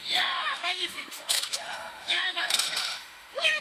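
Excited human voices calling out in short bursts, with a few sharp cracks or slaps in between, about one and a half seconds in and again near three seconds.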